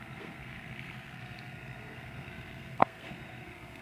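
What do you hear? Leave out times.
Steady hum of an aquarium pump.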